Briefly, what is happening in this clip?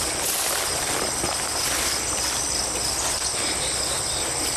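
Insects chirring steadily at a high pitch in outdoor pond-side ambience.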